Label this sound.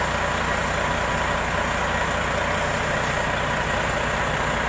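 truck engine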